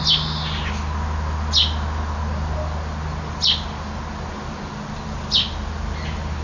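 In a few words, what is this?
bird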